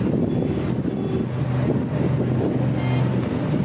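Steady low drone of a covered river ferry boat's engine running under way, with wind on the microphone.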